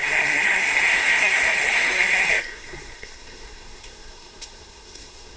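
Steady hiss of a long draw on a sub-ohm e-cigarette (0.35 ohm coil) as the coil fires and air rushes through the atomizer, lasting nearly three seconds and cutting off sharply.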